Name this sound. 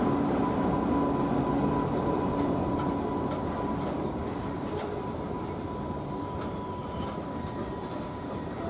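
freight train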